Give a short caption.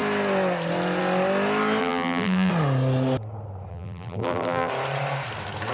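Rally cars passing one after another, each engine revving hard, dropping at gear changes and climbing again as the car accelerates.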